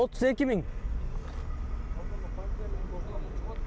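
Honda Saber's V6 engine idling, a steady low rumble heard inside the car's cabin, after a man's few words.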